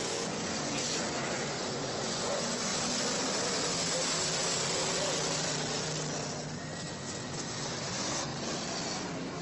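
Dirt-track race car engines running and revving as a loud, rushing roar with shifting engine tones, easing a little about six and a half seconds in.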